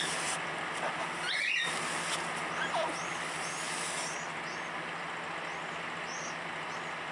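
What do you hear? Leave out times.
Young crow giving short, hoarse, squeaky calls that sound like a guinea pig.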